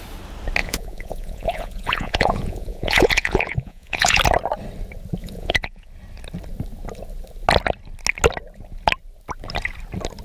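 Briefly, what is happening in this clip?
Underwater sound through a GoPro dive housing: water gurgling and sloshing against the housing, with many irregular sharp clicks and knocks and a few louder swells.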